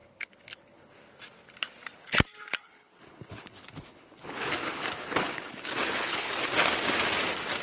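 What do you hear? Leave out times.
Black plastic sheeting rustling and crinkling as it is pulled and spread over a dugout's plank roof.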